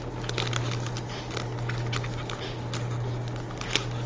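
Foil wrapper of a Panini Select trading-card pack crinkling and tearing as it is pulled open by hand, with scattered irregular crackles, the sharpest right at the start and near the end. A steady low hum runs underneath.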